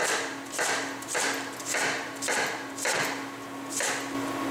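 Chef's knife chopping purple cabbage on a wooden cutting board: seven sharp chops, a little under two a second, with a longer pause before the last one.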